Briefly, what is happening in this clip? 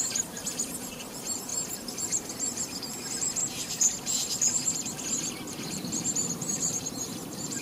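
Common blackbird nestlings begging at the nest with many short, thin, high chirps while being fed, over a faint background hum.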